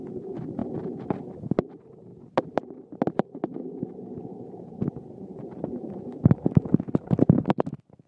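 Phone microphone handling noise while the phone is carried on the run: continuous muffled rubbing with many sharp knocks and clicks. The knocks are heaviest about six to seven and a half seconds in, then the rubbing stops and only scattered clicks remain.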